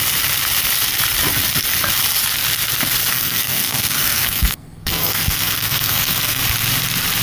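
Chopped amaranth leaves with grated coconut and shallots sizzling in a hot pan while being stirred with a wooden spatula, with a few light spatula taps. The sound drops out briefly just under five seconds in.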